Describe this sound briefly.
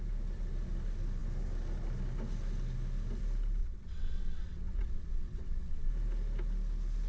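A sportfishing boat's inboard engines running under load, a loud steady low rumble, while the boat backs down on a hooked blue marlin and churns white water at the stern.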